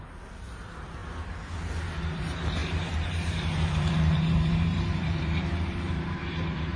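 Vehicle engine idling: a steady low hum that grows louder over the first few seconds and then holds.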